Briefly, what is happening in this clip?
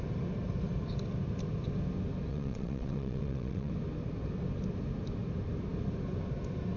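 A steady low rumble, with a few faint sharp clicks from hand tools working on the engine's valve train.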